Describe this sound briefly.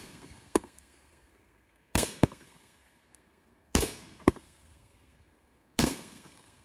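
A 136-shot firework compact (cake) firing.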